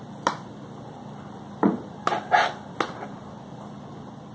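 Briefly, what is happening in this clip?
Pliers and the wiring of an electric fan motor being handled: a series of short, sharp clicks, snips and rustles.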